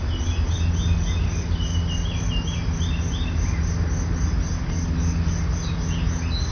insects and ambience on a hot afternoon in petra's favorite spot in maribor